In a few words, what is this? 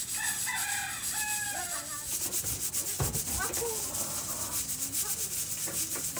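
rooster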